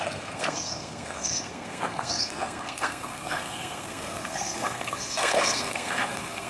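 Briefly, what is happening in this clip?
Pool water lapping and splashing gently as dogs swim through it.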